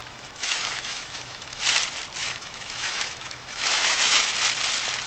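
Dry fallen leaves rustling as a black Labrador puppy shifts about in a leaf pile, in short bursts about half a second in and around one and a half seconds in, then a longer stretch from about three and a half seconds in.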